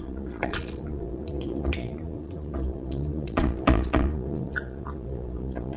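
Metal fork digging into and scooping soft shell mac and cheese, with wet squishing and scattered short clicks of the fork, a few stronger ones about three and a half seconds in.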